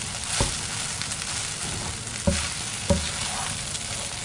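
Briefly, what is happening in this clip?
Cooked basmati rice sizzling in a nonstick frying pan as it is stirred and turned with a wooden spatula, with a steady hiss and several light knocks of the spatula against the pan.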